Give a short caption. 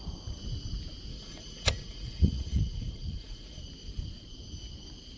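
Steady high-pitched insect chorus over an uneven low rumble of wind and handling noise.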